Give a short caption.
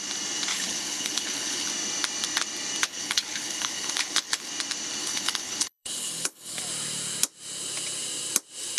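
Forge air blower running steadily into a charcoal fire, a constant whirring hum, with fine crackling from the coals.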